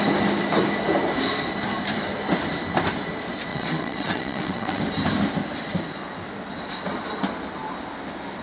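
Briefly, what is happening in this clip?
Class 377 Electrostar electric multiple units pulling out over pointwork: wheels clicking sharply over rail joints and points, with high wheel squeal coming and going on the curves.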